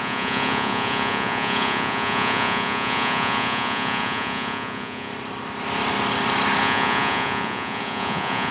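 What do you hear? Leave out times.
Heavy construction equipment's diesel engine running steadily.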